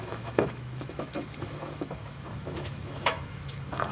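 Irregular light metallic clicks and clinks of small hardware and tools being handled during hardtop assembly, over a low steady hum.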